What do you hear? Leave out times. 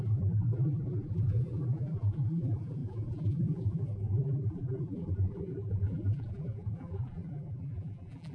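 Car road noise heard from inside the cabin.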